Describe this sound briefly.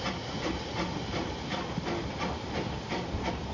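Narrow-gauge steam saddle tank locomotive pulling away with a train.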